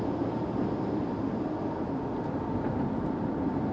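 Steady road noise of a car driving at highway speed, heard from inside the cabin: tyres on the pavement and the engine, with a faint steady tone above it.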